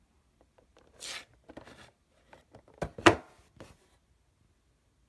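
A cardboard collectible figure box being handled on a wooden table: a short scrape about a second in, a few light taps and clicks, then a sharp knock about three seconds in as the box is turned over and set down.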